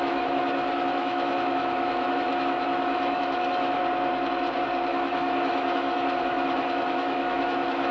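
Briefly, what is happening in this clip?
A few sharp taps of a soft-faced hammer seating an aluminium bar in the vise.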